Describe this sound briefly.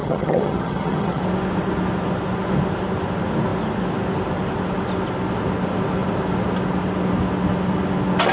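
Steady low mechanical hum.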